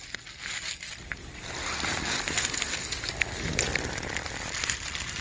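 Dry leaves and twigs rustling and crackling on the forest floor, with scattered small irregular snaps.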